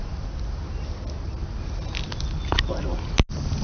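Outdoor rumble of wind on the microphone over a tidal mudflat, with a few faint crackles and squelches of wet mud, then a single sharp click and a brief moment of silence about three and a half seconds in.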